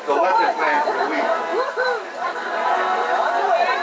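Indistinct voices chattering, with pitch rising and falling throughout but no clear words.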